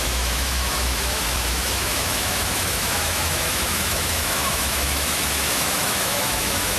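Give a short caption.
Steady hiss of rain falling on wet paving, with a low rumble underneath.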